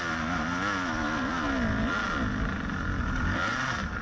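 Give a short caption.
Kawasaki KDX 220 two-stroke single-cylinder dirt bike engine under way on a trail, its pitch rising and falling continually as the throttle is opened and closed.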